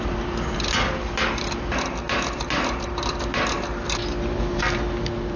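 Scattered sharp metallic clicks and clinks of a service ratchet wrench working the suction line king valve on an AC condensing unit, as the valve is opened. A steady faint hum runs underneath.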